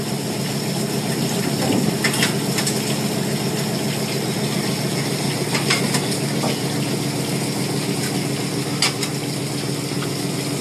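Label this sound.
line hauler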